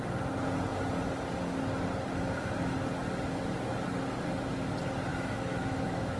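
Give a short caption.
CNC milling machine face-milling Inconel with a coated carbide insert cutter under flood coolant: a steady machine hum with a few low steady tones over a dense hiss of coolant spray and cutting.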